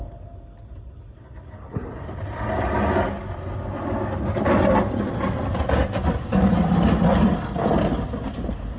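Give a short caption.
Toyota Tacoma pickup's engine running as its Boss V-plow pushes and scrapes snow.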